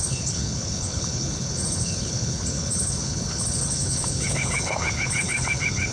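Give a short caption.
Outdoor insect chorus.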